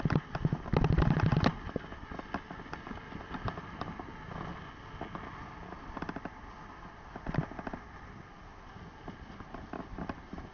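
Bicycle rattling in a quick, loud burst of clicks as it jolts over a bump in the road about half a second in, then light scattered ticks and clicks as it rolls on downhill, with one sharper knock later.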